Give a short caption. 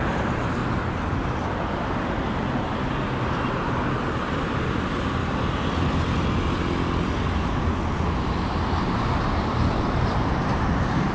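Road traffic.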